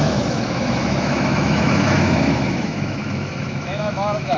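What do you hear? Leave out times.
A 6.6 L LBZ Duramax V8 turbo-diesel in a 2007 Chevrolet Silverado 2500HD revving hard and easing off in three long surges as the truck tries to climb out of a steep pit.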